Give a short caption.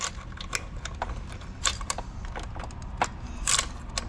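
Loose PowerGrit saw chain clicking and rattling as it is worked by hand around the chainsaw bar and onto the drive sprocket: irregular light metallic clicks of chain links against steel.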